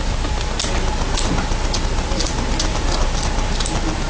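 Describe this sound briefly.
Light, irregular clicks and scratches of a knife blade scraping the metal legs of a fader potentiometer down to bare metal so that solder will take to them.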